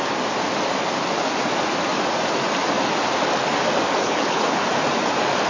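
Steady rush of a waterfall, river water pouring over rocky rapids.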